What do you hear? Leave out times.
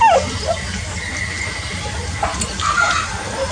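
Newborn puppies squeaking while nursing.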